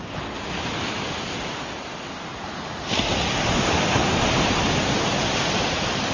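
Surf breaking and washing up a sandy beach, with wind buffeting the microphone; the noise gets louder about two and a half seconds in.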